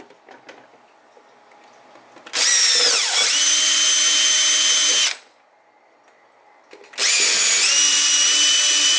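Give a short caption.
Handheld power drill whining in three runs as it bores small holes through the plastic wall of an ammo box.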